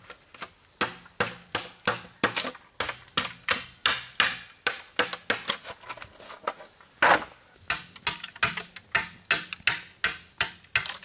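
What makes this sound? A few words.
chopping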